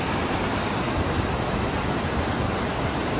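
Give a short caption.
Creek water pouring out of a large steel culvert pipe: a steady, unbroken rush of white water.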